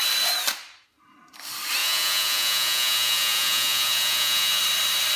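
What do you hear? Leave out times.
Electric drill spinning an abrasive sanding wheel against a stainless steel ball guide, regraining its brushed finish: a steady high whine over a grinding hiss.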